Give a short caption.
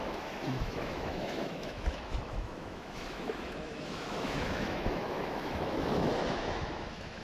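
Surf washing onto a beach, swelling and ebbing.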